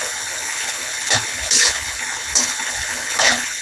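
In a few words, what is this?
stir-frying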